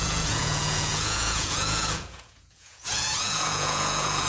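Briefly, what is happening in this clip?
A few hammer taps on steel.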